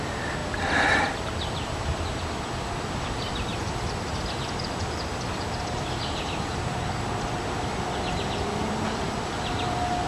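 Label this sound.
siren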